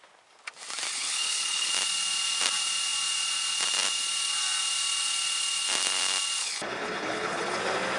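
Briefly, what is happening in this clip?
Metal lathe turning the face of a small brass flywheel. There are four cutting passes of hissing machining noise with a steady high whine, each tailing off, with short silent gaps between them.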